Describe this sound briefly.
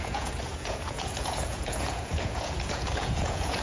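Hooves of several Household Cavalry horses clip-clopping on paving stones as a mounted troop walks across the yard, many irregular strikes overlapping.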